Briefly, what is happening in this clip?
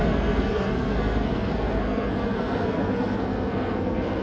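Two helicopters, a Bell UH-1H Huey and an AS350 AStar, flying past.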